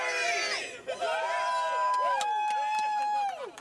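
Several young men yelling and cheering together, with two long drawn-out shouts held through the middle.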